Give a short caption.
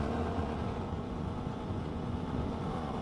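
Wind rushing over a riding motorcycle, with the 2019 Suzuki V-Strom 650's 645 cc V-twin engine running underneath at road speed.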